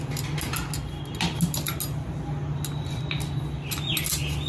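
Wooden rolling pin rolling a ball of maida dough on a board, making scattered light clicks and taps over a steady low hum, with a short high squeak about four seconds in.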